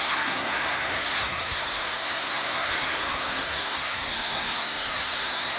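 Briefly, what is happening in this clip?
Hot-water pressure washer spray blasting grime off the siding of a modular building.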